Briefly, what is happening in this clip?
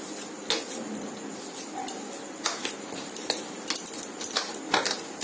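Bangles clinking against each other and against a metal plate while hands knead chhena on it: irregular light clicks and taps, with a steady faint hiss beneath.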